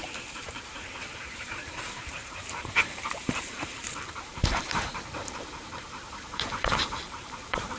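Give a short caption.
Alano dog panting softly.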